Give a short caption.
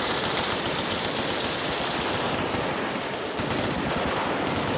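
Massed automatic fire from many machine guns firing at once along a firing line, a dense, unbroken din of overlapping shots.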